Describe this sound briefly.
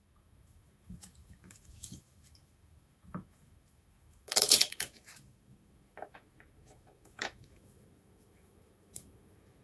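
Scattered small clicks and taps of hard resin 3D-printed parts.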